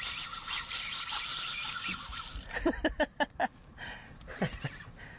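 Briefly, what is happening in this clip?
Spinning reel ratcheting with fast, dense clicking while a hooked fish pulls on the line.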